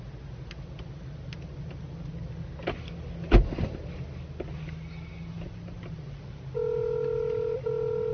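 Smartphone being handled and tapped, a few light clicks and one sharp knock about three seconds in, over a low steady hum. Near the end a steady phone ringback tone comes through the handset as an outgoing call rings, with one brief break in the tone.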